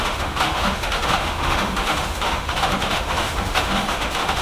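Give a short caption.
Steady rain falling, a dense, even patter of fine drops.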